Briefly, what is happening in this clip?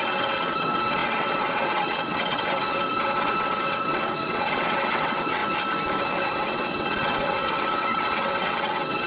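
Wood lathe spinning a large log blank while a hand-held turning tool cuts into it: continuous dense scraping and crackling of the tool on wood, over a steady high whine.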